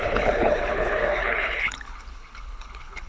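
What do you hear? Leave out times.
Sea water rushing, gurgling and splashing over a camera held at the surface as it dips in and out of the waves, with sharp splashes.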